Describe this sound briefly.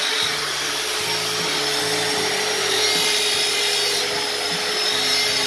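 Handheld electric grinder fitted with a small carving bit, running steadily while cutting feather grooves into wood; its whine wavers in pitch as the bit bites in and eases off.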